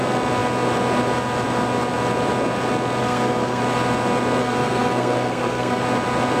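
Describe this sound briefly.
An FPV flying wing's motor and propeller, heard from the onboard camera, give a steady, even-pitched drone in cruise.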